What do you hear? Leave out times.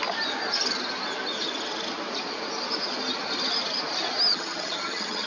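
Many small birds chirping and twittering in a morning chorus over steady background noise from the town.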